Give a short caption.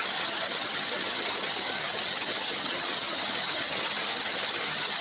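Heavy rain pouring down steadily, a dense even hiss.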